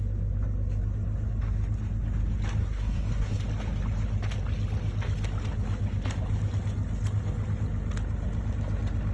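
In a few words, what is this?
boat engine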